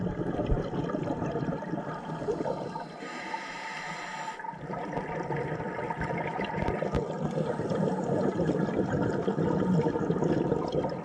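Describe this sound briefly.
Scuba diver breathing underwater through a regulator.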